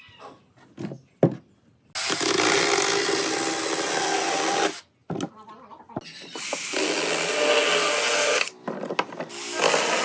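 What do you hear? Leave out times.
Dry branches knocking and clattering as they are handled on a wooden workbench.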